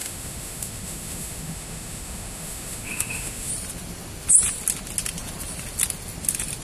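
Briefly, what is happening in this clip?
Scattered light clicks and taps of camp gear being handled.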